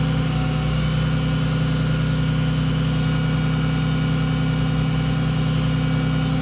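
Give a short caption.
Service truck engine running steadily at a raised idle.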